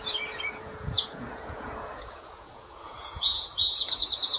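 A songbird singing: thin, high whistled notes from about two seconds in, breaking into a quick run of short repeated notes near the end.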